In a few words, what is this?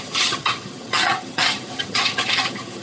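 paintbrush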